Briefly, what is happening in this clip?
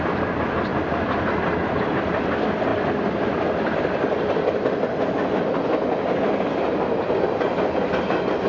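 Freight train cars rolling steadily across a short steel girder bridge.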